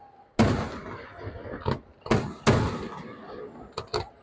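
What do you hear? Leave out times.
Fireworks display shells bursting.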